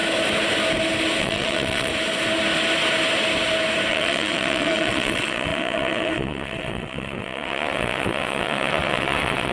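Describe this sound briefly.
Airbus A340 jet engines during landing and rollout: a loud, steady jet roar.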